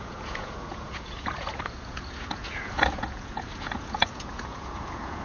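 Scattered light splashes and clicks while a hooked fish is played and reeled in through shallow water, over a low steady rumble.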